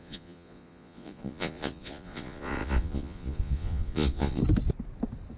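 Handling noise of a caught fish being put into a boat cooler: irregular knocks and thuds as the fish and the cooler lid are handled, loudest about four and four and a half seconds in.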